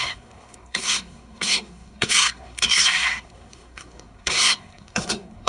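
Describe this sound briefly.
A perforated metal skimmer stirring meat, carrot and onion zirvak in a cast-iron kazan.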